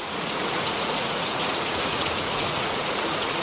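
Heavy rain pouring down, a steady dense hiss that fades in over the first half second.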